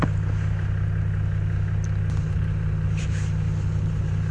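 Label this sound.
vehicle engine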